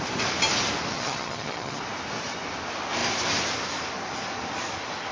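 Double-stack intermodal container well cars of a freight train rolling past, making a steady rumble of steel wheels on rail. A brief high squeal comes just under half a second in.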